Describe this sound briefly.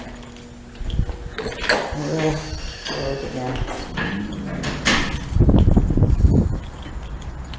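Footsteps and knocks of someone walking with a handheld camera.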